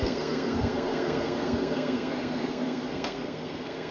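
Steady rushing background noise from a film's soundtrack playing over loudspeakers in a small room, with a few soft low thumps; it drops away just after the end.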